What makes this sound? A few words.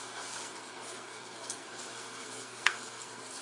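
food packing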